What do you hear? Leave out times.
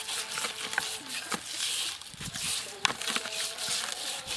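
Hands rubbing and scrubbing coarse salt over a whole wet fish's skin in a plastic basin, a wet rubbing sound broken by frequent sharp clicks and knocks as the fish and hands strike the basin.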